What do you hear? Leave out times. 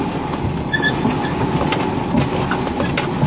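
Lorry cab noise while driving slowly over rail tracks: the diesel engine runs steadily, with a few irregular sharp knocks and rattles as the wheels cross the rails.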